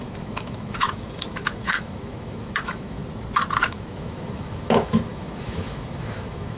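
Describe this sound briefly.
Light, sharp clicks and taps of a tiny plastic Re-Ment miniature dresser being handled, its little drawer slid open and shut.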